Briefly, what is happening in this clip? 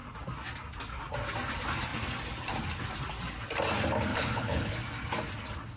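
American bully dogs panting in a kennel, with a few short barks.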